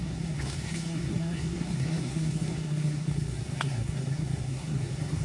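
A steady low engine hum, as of a motor vehicle running, with one sharp click about three and a half seconds in.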